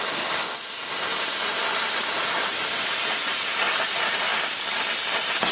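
Plasma cutter cutting through steel strap: a loud, steady hiss with a brief dip about half a second in, cutting off at the end as the cut finishes.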